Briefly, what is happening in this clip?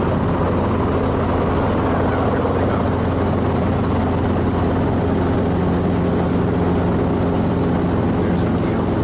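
Light piston-engine helicopter in forward flight, heard from inside the cockpit: a steady engine and rotor drone at an even pitch and level.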